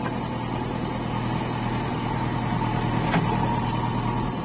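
Backhoe loader's diesel engine running steadily, a constant low hum, with a brief click about three and a half seconds in.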